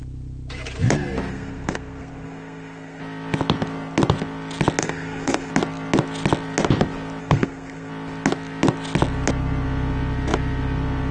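Irregular sharp taps or clicks: one or two early on, then a quick uneven run of about twenty between roughly three and a half and nine and a half seconds in, over a faint steady hum.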